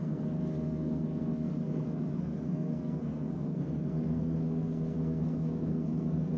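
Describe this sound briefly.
Parsun 5.8 outboard motor running at low throttle.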